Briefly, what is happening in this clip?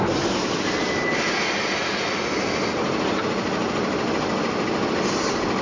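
ED75 electric locomotive close by, giving off a steady mechanical running noise.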